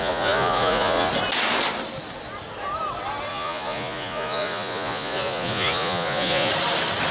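A football struck hard once, a single sharp thud about a second in, with players' short shouts around it on the pitch.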